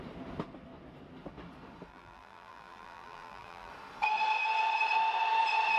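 Steam locomotive whistle sounding a loud, long, steady blast that starts about four seconds in and breaks briefly near the end. Before it there is quieter train running noise with a few knocks.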